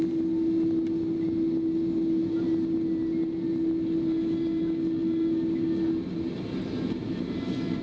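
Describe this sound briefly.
Cabin noise inside an Airbus A330 during pushback.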